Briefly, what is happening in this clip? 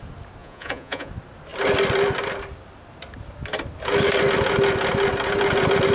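Honda-type single-cylinder petrol engine on a saw bench pull-started with its recoil cord.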